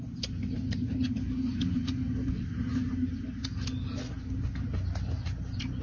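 Close-up mouth sounds of chewing boiled egg: a scatter of short clicks and smacks, over a steady low rumble that is the loudest thing heard.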